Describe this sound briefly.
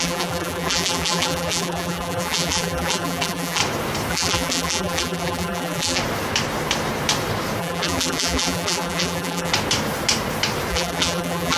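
Chalk clicking and tapping against a blackboard as words are written, in short clusters of quick clicks with brief pauses between them, over a faint steady hum.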